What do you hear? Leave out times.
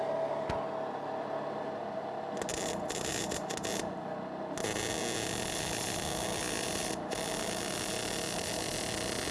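MIG welder arc crackling and sizzling as steel flat bar is welded onto a steel oil tank: a few short sputtering starts.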